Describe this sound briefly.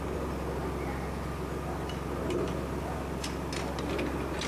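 Narrowboat engine running with a steady low hum.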